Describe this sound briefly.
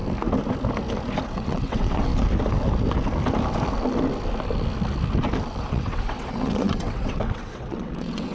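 Bicycle rolling fast downhill, rattling and knocking irregularly over rough ground, over a steady low rumble.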